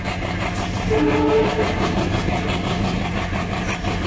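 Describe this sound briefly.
WDM3A diesel locomotive (ALCO 251 16-cylinder engine) working under load ahead of the train: a steady low humming over the rolling clatter of the passenger coaches' wheels on the rails.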